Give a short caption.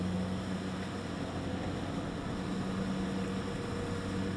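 Kubota DC-70 rice combine harvester working in standing rice, its diesel engine and harvesting machinery running loud and steady under load.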